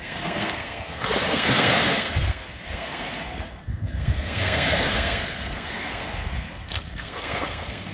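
Small waves lapping and washing up onto a sandy beach, the hiss of the wash swelling twice, over a low rumble of wind on the microphone.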